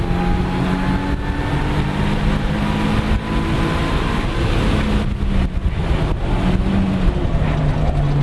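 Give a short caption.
Mitsubishi Lancer Evolution VI Tommi Mäkinen Edition's turbocharged 2.0-litre four-cylinder driven hard on track.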